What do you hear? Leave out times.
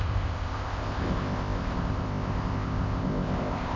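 Steady motor traffic on a busy city road.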